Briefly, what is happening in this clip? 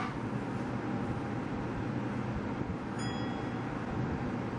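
Steady hum and rumble of a Meijo Line subway train standing at a station, with its onboard equipment running.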